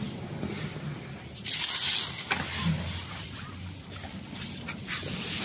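Indistinct shop background noise: a steady low rumble with swells of rustling hiss from the microphone being handled or rubbed while walking, and a few faint clicks.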